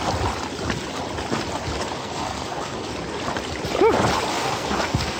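Steady rush and splash of stream water as a mountain bike rides through a shallow rocky creek. A short vocal sound cuts in about two-thirds of the way through.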